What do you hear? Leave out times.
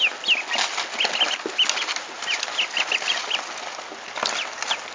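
Day-old ducklings peeping.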